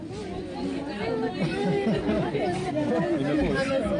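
Background chatter of several people talking at once, getting louder from about a second in.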